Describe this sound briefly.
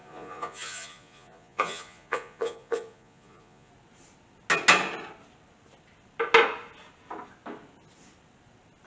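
Kitchen knife scraping and knocking on a wooden cutting board as chopped onion and garlic are pushed off it into a frying pan: a run of short scrapes and clicks.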